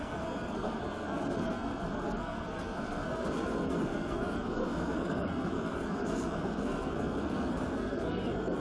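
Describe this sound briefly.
Toei 5300 series electric train running on the line, a steady rumble of wheels on rail heard from inside the front car.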